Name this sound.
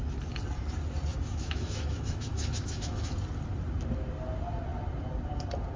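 sprinkling seasoning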